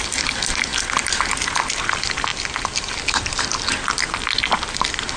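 A maltipoo eating chunky food from a glass bowl: an irregular run of quick wet chewing and smacking clicks.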